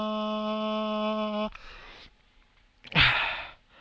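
A man's voice holding one long sung note at a steady pitch, which breaks off abruptly about one and a half seconds in as his breath runs out. A short breathy intake follows, then a loud exhaled sigh about three seconds in, falling in pitch.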